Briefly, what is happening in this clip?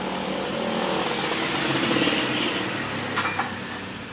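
Roadside traffic.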